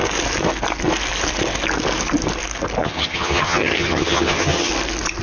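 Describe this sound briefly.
Clear plastic food gloves crinkling as hands pull apart a sticky braised pork trotter, a continuous run of short, irregular crackles and wet tearing sounds.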